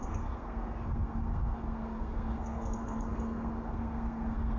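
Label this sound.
outdoor ambience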